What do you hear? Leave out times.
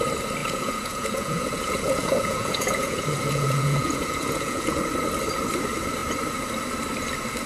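Scuba diver breathing through a regulator underwater.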